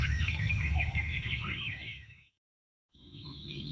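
Many small birds chirping over a low rumble. The sound cuts out completely for about a second a little past halfway, then the bird chirping resumes along with a steady high hum.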